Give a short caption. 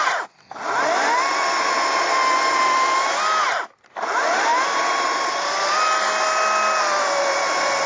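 CAT DG631 60V brushless cordless chainsaw cutting thin slices off a Norway maple limb.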